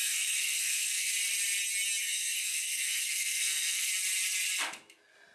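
Rear freehub of a Trek Remedy 8 mountain bike buzzing as the back wheel spins freely: the pawls click past the ratchet so fast that they merge into one loud, steady buzz. It cuts off sharply about four and a half seconds in, when the wheel stops.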